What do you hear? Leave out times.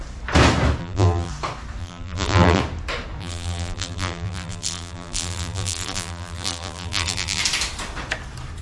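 Workshop handling noises from a bicycle being worked on.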